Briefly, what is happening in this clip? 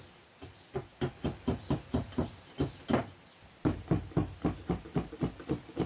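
Machete-style knife chopping down into a stick of wood on a wooden block, splitting it into kindling.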